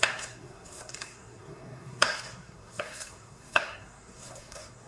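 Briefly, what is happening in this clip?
Kitchen knife slicing a cucumber into thick rounds on a wooden chopping board.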